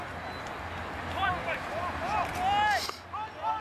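Rugby players shouting short calls on the field, several voices overlapping, with a brief hissing burst about three seconds in.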